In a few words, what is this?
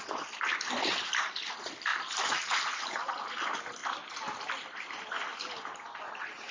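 water splashing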